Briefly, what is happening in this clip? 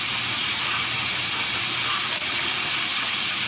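Cucumbers being scraped with a vegetable peeler over a steady background hum.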